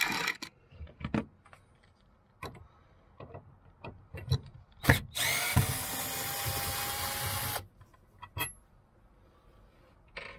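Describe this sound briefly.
Cordless drill-driver backing out the screws that fix a rock-and-roll bed frame to the van floor.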